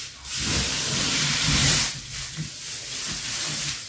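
Paint roller on an extension pole rolling wet paint down a wall, a steady hiss with a short break about two seconds in. These are the light finishing strokes that lay the paint off in one direction so no roller marks show.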